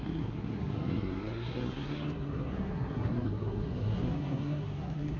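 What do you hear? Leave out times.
Dirt bike engines revving up and down while riding on sand, the pitch rising and falling with throttle and gear changes.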